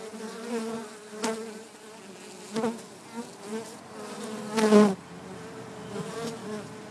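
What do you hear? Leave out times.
Honeybees buzzing at the hive entrance: a steady hum of many wings, with repeated louder swells as single bees fly close by, and a few sharp ticks.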